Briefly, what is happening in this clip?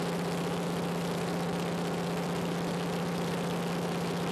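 de Havilland Beaver floatplane's engine and propeller droning steadily in cruise, heard loud from inside the cabin, with a strong low hum running under it.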